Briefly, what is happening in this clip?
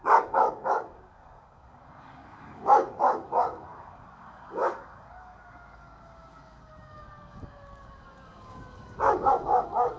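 Two Belgian Malinois barking in short bursts.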